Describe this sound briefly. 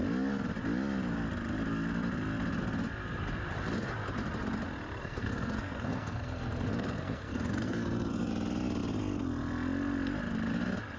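A KTM two-stroke enduro motorcycle engine heard close from on board, revving up and falling back over and over as the throttle is worked through slow, tight, rocky terrain.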